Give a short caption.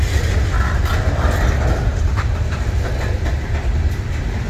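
Freight cars of a CSX train rolling slowly past.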